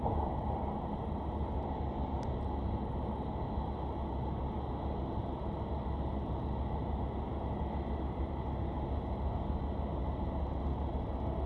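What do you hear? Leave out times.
Steady running noise inside an E5 series Shinkansen passenger car: a deep rumble of wheels on rail under a hiss of air, heard through the cabin as the train runs through a tunnel.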